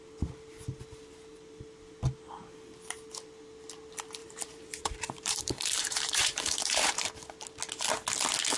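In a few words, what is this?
card pack wrapper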